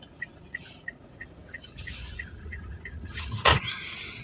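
Car turn-signal indicator ticking about three times a second inside the cabin. Then, as the car pulls forward, a hiss and a brief loud squeak that drops in pitch.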